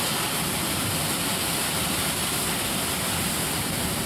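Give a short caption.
Sea surf washing over a rocky shore: a steady rush of water noise that swells and eases several times, with wind on the microphone.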